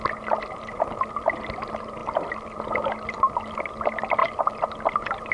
Filotas, Greece - Underwater
Recording with aquarian h2
Περιφέρεια Δυτικής Μακεδονίας, Αποκεντρωμένη Διοίκηση Ηπείρου - Δυτικής Μακεδονίας, Ελλάς, January 2022